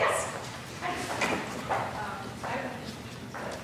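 A person's voice speaking indistinctly, with a short, louder sound right at the start.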